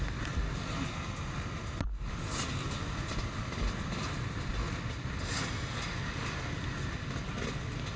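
Steady rumble of many off-road motorcycle engines running together, with one sharp click about two seconds in.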